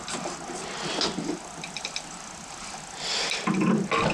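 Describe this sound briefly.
Handling noise from a small metal lead-melting pot being moved about and set down on a wooden workbench.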